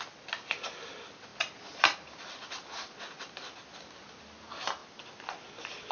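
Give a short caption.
Origami paper crinkling and crackling in irregular sharp clicks as the folded sections of an origami rose cube are popped open by hand.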